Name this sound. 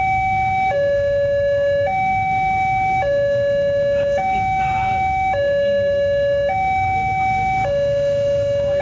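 crossing siren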